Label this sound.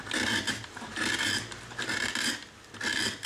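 woodworking tool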